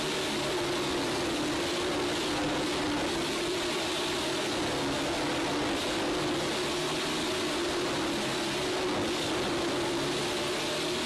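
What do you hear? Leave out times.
Motorcycle engine running loud and steady at high revs as it circles the vertical wooden wall of a Wall of Death drum, its pitch wavering only slightly.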